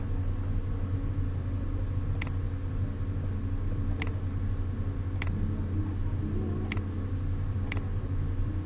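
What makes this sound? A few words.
computer mouse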